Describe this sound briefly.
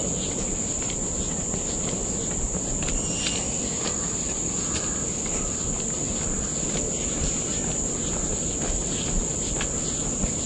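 A steady, high-pitched chorus of forest insects.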